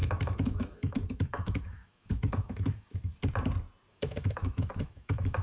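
Typing on a computer keyboard: quick runs of key clicks with a dull thud to each stroke, broken by a few short pauses.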